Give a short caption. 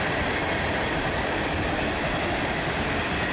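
BNSF freight train passing close by.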